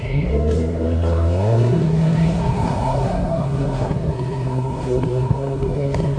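Bass boat's outboard motor throttling up: its pitch climbs in two steps, then holds a steady high running note as the boat gets under way. Wind buffets the microphone.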